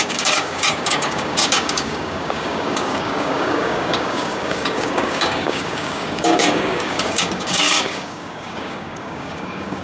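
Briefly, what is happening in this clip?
Wood fire crackling with scattered small pops in a stainless steel Winnerwell Nomad View tent stove.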